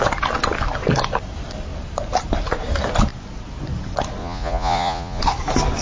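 A dog chewing and crunching pieces of apple, with irregular wet bites and crunches.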